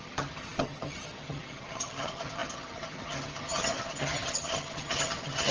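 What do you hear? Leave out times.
Eating sounds at a table.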